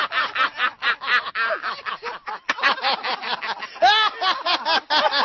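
Men laughing hard in quick, repeated bursts of laughter. A louder, higher-pitched laugh comes in about four seconds in.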